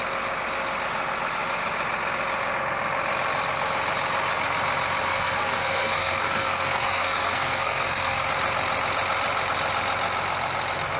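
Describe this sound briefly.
John Deere 8235R tractor's diesel engine running steadily, with a steady hum.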